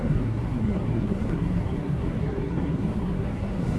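Steady low rumble of room noise, with nothing else standing out.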